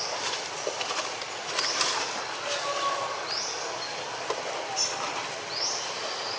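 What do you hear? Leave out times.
Outdoor ambience: a steady high hiss of insects.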